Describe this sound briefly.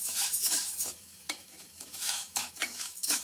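A spatula stirring dry raw rice and split moong dal as they dry-roast in a pan.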